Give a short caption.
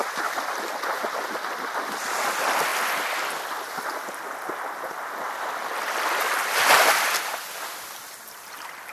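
Small sea waves lapping on a sandy shore: a steady wash, with three short louder surges as waves break.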